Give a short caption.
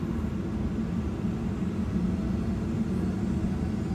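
Boeing 737-800's CFM56-7B turbofan engines heard from inside the cabin, from a window seat by the engine.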